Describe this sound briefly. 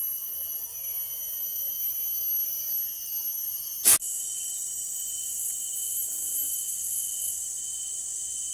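Steady high-pitched drone of cicadas.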